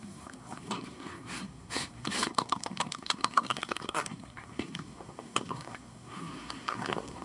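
A person sipping and swallowing a fizzy drink from a glass. A dense run of small wet mouth clicks and gulps comes from about one and a half seconds in to about four and a half, with a few more near the end.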